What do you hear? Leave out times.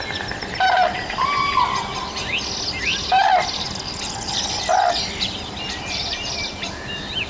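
Common cranes calling.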